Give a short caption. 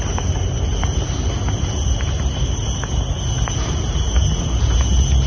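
Steady insect chorus in a tropical forest: several unbroken high-pitched drones at different pitches, over a low rumble and faint scattered ticks.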